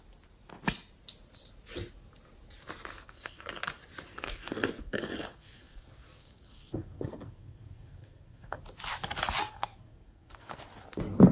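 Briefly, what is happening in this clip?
Hands squeezing a foam squishy and working soft clay and glossy slime: irregular squishing, sticky crackling and tearing sounds.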